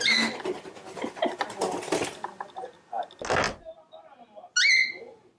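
A budgerigar chattering softly, with a sharp chirp near the start. A single loud knock comes about three seconds in, and near the end a pet bird gives one short rising call.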